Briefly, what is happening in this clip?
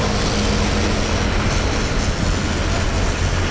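Riding a motorcycle in city traffic: steady wind rush on the microphone over the bike's engine and tyre noise.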